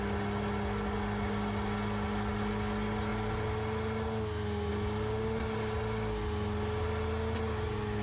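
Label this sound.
car engine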